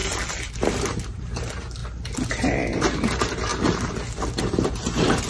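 Rustling and handling of a bag and plastic wrapping while rummaging for a bottle of powder, with a few faint low vocal sounds.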